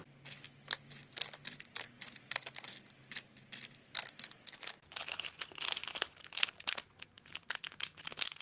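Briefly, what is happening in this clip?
Crinkling of small clear zip-lock plastic bags being handled.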